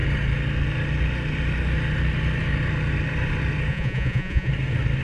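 Single-cylinder four-stroke Honda ATV engine running steadily, with no revving.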